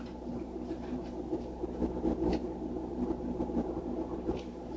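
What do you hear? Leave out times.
Low steady hum of room tone in a small room, with faint scattered ticks and soft shuffling sounds over it.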